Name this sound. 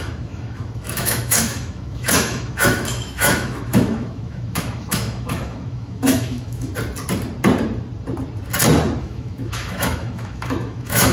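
draw knife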